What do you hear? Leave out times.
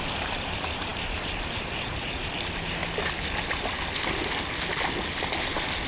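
Floodwater of a creek running over its banks: a steady rushing hiss.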